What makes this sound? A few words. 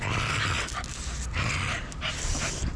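dog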